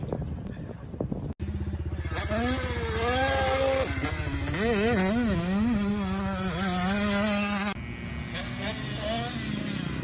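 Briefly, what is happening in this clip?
Dirt bike engines revving.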